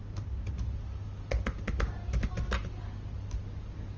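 Typing on a computer keyboard: irregular keystrokes in short runs, busiest from about one and a half to three seconds in, over a low steady hum.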